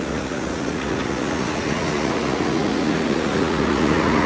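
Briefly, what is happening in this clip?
Road traffic passing.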